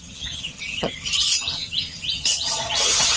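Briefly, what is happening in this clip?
Small birds chirping repeatedly, with a few sharp clinks of a cooking pot and utensils.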